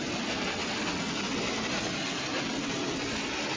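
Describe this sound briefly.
Machinery in an ASD tug's engine room running with a steady, unbroken din.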